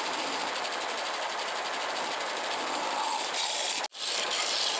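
Wood lathe running while a turning tool cuts the inside of a spinning cumaru hardwood bowl blank, a steady rough hiss of shavings being cut. The sound drops out for an instant about four seconds in.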